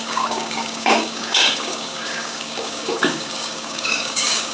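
Thick meat masala sizzling and bubbling in a stainless steel pot on a gas flame while it is roasted (bhuna), with three sharp clinks of a metal spoon against the pot, two just after a second in and one a little past three seconds.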